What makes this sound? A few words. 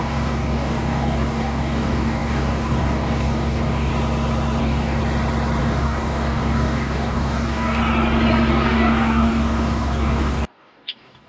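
tractor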